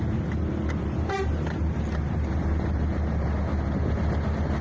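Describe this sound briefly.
Diesel engine of a Hino cargo truck running steadily as it drives.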